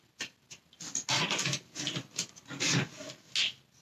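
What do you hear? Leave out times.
Plastic cable rewind reel of a Dyson Cinetic Big Ball vacuum turned and handled by hand, its parts rubbing and clicking in irregular bursts as the recoil spring is set.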